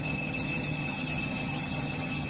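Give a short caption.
Candy front-loading washing machine's drum spinning during an intermediate spin: a steady whir with high motor whine tones held throughout.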